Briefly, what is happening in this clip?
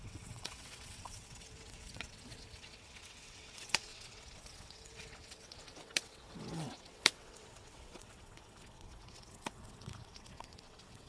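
Open wood fire crackling.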